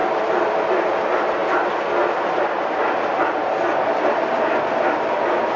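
A steady, even mechanical rattle and hum with no breaks.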